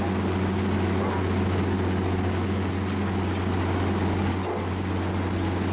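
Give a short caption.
Diesel engine of a Matisa R 21 track machine running steadily with a low hum, over a continuous noise of ballast being worked as the machine moves along the track.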